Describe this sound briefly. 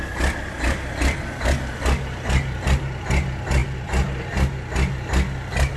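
Detroit Diesel engine of a Peterbilt big-rig race truck idling after a burnout.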